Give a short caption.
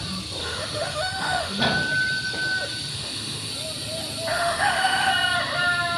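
A rooster crowing.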